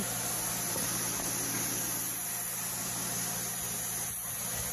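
A steady low hum with an even hiss beneath it, like a running appliance or fan in a kitchen.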